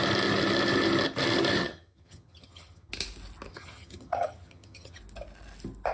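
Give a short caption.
Electric mini food chopper's motor chopping leeks: a long run.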